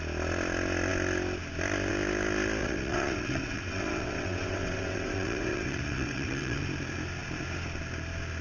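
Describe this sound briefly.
ATV engine running while riding a rough dirt trail, its pitch rising and falling with the throttle.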